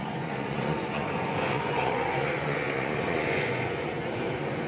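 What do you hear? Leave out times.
A pack of motocross dirt bikes racing, their engines blending into a continuous buzz that wavers in pitch as riders rev.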